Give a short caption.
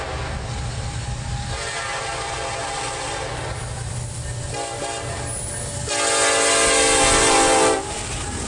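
Norfolk Southern EMD SD70ACE diesel locomotive sounding its air horn in about eight blasts as it approaches, with the last and loudest blast as it comes alongside. Under the blasts, the low rumble of the locomotive and train grows louder.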